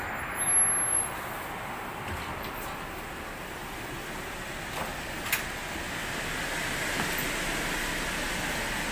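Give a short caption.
Valley Metro light rail train pulling into the station: its electric drive whine falls in pitch as it slows to a stop, over a steady rolling rumble.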